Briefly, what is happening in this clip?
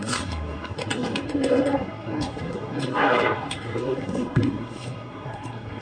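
Close-up chewing and lip-smacking of a person eating rice and fried fish by hand, with small wet mouth clicks throughout.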